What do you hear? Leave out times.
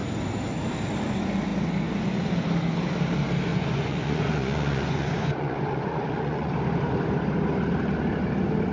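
ALCO diesel locomotive running past while shunting a passenger coach rake.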